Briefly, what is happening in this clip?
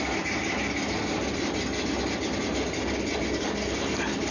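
Car engine started with the ignition key.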